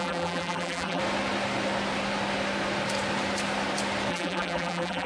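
Steady mechanical hum with a low tone, joined a little past halfway by four faint light ticks.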